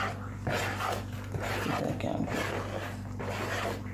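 A spoon stirring and scraping thick banana dumpling dough of mashed banana, egg and flour in a bowl, in irregular strokes with one sharper click under a second in.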